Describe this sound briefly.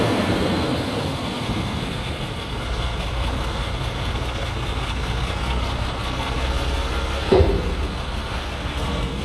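Shacman 8x4 dump truck's diesel engine running.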